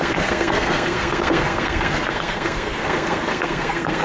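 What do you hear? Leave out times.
Mountain bike rolling over a rough trail: a steady rumble of tyres with many sharp rattles and clicks from the bike.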